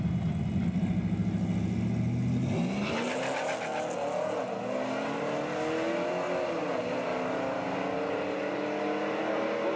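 Two V8 drag cars, a 2014 Camaro SS on nitrous and a supercharged 5.3 Silverado, are held at a loud low rumble on the line. They launch about two and a half seconds in and accelerate hard away, their engine notes climbing and dropping back at each upshift.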